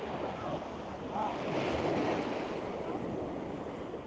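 Sea waves washing onto a sandy beach, swelling to their loudest about two seconds in.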